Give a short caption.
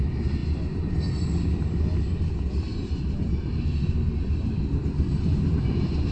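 Freight train of boxcars and double-stacked container cars rolling past. It makes a steady low rumble, and high-pitched wheel noise comes and goes over it. Heard from inside a moving car.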